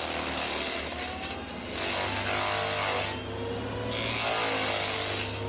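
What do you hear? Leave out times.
FAE DML/HY/VT fixed-tooth excavator mulcher, its hydraulically driven rotor chewing through brush and small trees over the running excavator engine. The whine repeatedly falls and rises again in pitch, with frequent cracks of wood being struck.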